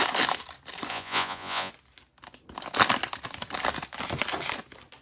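Foil trading-card pack wrapper crinkling and tearing as it is ripped open and pulled off the cards, in two spells of rustling that stop a little before the end.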